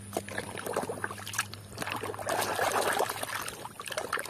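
A muddy plastic toy tank scrubbed with a scrubbing brush in a basin of soapy water: scratchy brushing and water sloshing, busiest around the middle.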